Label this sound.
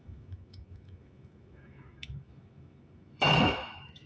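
liquid pouring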